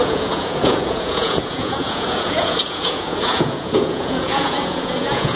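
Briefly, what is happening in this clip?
Semi-automatic carton taping machine running, a steady mechanical noise with frequent short clicks and knocks, with indistinct voices behind it.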